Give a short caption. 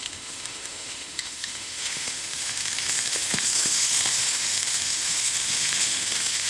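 Chopped potatoes, carrots, tomatoes and a meatball frying in a metal pan over a campfire.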